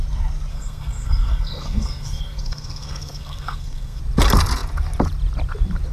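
Wind rumbling on the microphone, with a brief run of rapid ticking about two and a half seconds in. Then one loud slap as a bass is swung out of the water and aboard, followed by a few sharp knocks as the fish hits and flops against the boat deck.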